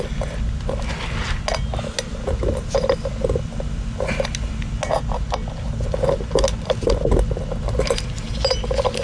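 Irregular metal clicks and clinks of hand tools on bolts as the rear sprocket's mounting bolts are tightened down, over a steady low hum.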